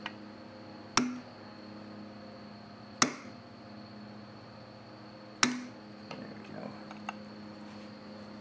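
Three sharp metal-on-metal strikes about two seconds apart, each ringing briefly, on a thin tool held against the connecting rod inside an open Briggs & Stratton single-cylinder crankcase. Lighter clinks of metal follow.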